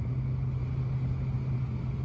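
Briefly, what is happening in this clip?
Steady cabin drone of an ATR 72-600's Pratt & Whitney PW127M turboprop engine and six-blade propeller as the aircraft taxis, heard from a seat beside the engine.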